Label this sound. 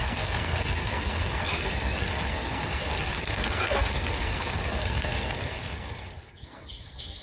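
frying bacon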